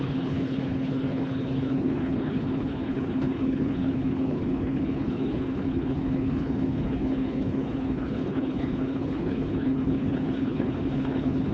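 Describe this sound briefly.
Steady mechanical hum of running machinery: one constant drone over a haze of background noise.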